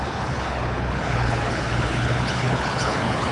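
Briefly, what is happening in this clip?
Road traffic.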